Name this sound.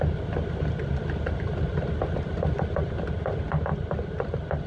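screwdriver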